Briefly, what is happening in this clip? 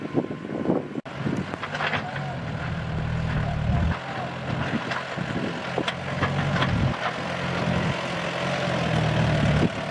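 Tractor engine running steadily as it works, its low drone swelling and easing several times.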